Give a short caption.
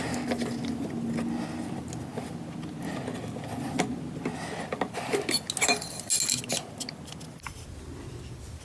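Metal clinks and clicks of a chisel and a Veritas honing guide being handled and seated against the guide's angle-setting jig.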